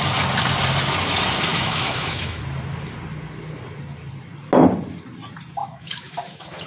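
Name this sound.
grinding stone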